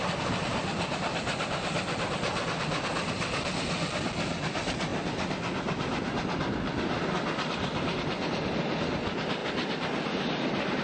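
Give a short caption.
Victorian Railways R class steam locomotives R761 and R707, double-heading a passenger train and working uphill, pass close by with heavy exhaust.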